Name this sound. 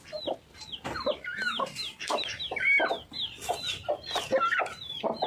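chicken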